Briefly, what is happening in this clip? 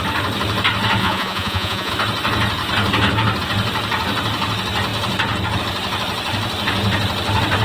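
Concrete mixer machine running.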